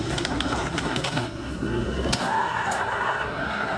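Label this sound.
scare actor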